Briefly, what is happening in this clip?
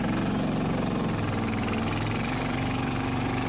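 Single-cylinder diesel engine of a two-wheel walking tractor (patpat) running under way, loud and steady with a knocking beat.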